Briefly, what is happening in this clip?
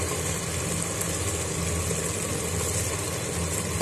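Steady low hum like a running motor, with a faint even hiss on top.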